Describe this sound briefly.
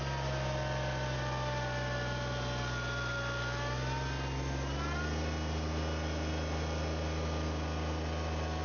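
Subcompact tractor engine running steadily at working speed while the tractor drives the dirt trail.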